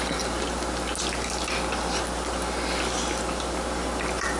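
Close-miked eating sounds: wet chewing and smacking of food being eaten with the hands, with small squishy clicks throughout. One sharp click near the end, over a low steady hum.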